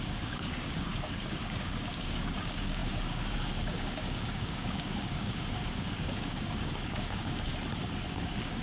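Wood campfire crackling, with a few sharp pops, over a steady rush of stream water.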